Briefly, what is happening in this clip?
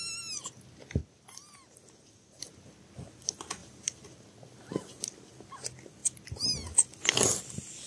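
Newborn kittens nursing: wet suckling and smacking mouth clicks throughout.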